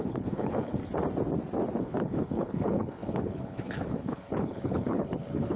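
Wind buffeting the camera microphone on an exposed ridge top: irregular rumbles and crackles with no steady rhythm.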